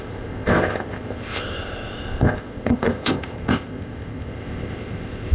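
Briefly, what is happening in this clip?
Scattered clicks and knocks of hand work and tool handling on the truck, over a steady background hiss.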